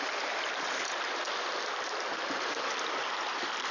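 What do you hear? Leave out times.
Shallow river current running steadily over a gravel and cobble riffle.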